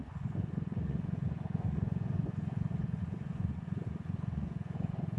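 Motorcycle underway, its engine running with a low steady rumble.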